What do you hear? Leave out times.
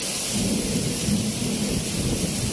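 Heavy rain pouring down in a windstorm: a loud, steady hiss.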